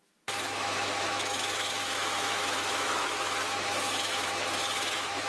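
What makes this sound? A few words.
sander and lathe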